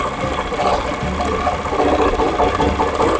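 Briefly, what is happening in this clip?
Jack JK-T1906 computerized pattern sewing machine stitching a programmed pattern onto denim in its clamp frame.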